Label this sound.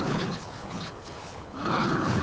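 dog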